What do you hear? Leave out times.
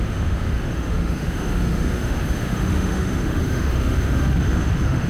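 Busy street ambience: a steady rumble of road traffic with indistinct voices of people around.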